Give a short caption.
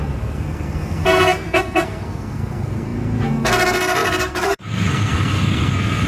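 Tour buses in a convoy sounding their horns in short repeated blasts, several tones at once, over the rumble of bus engines and traffic.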